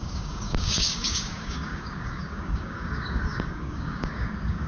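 Small birds chirping faintly over a low background rumble, with a few sharp clicks; the loudest click comes just under a second in.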